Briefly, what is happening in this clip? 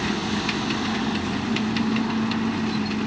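Deutz-Fahr Agrotron 180.7 tractor's six-cylinder diesel running steadily under load while it pulls an Amazone ADP 3000 Special power harrow and seed drill through the ground.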